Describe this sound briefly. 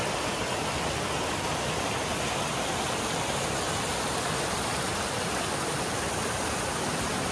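Steady rush of flowing snowmelt water.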